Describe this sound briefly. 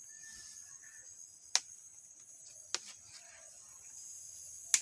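Steady high-pitched insect drone.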